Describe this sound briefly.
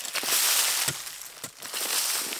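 Rustling, crunching and snapping of dry plant material, with many sharp knocks and cracks in quick succession and louder rustling stretches in places.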